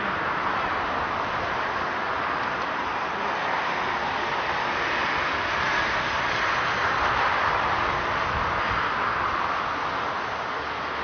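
Jet engine noise from an Airbus A350-941's Rolls-Royce Trent XWB turbofans at taxi thrust as the airliner rolls past: a steady rushing hum that swells slightly midway.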